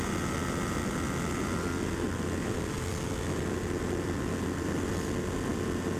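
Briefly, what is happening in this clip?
Yamaha R3's parallel-twin engine running steadily at high speed in sixth gear, around 150 to 160 km/h, under heavy wind rush.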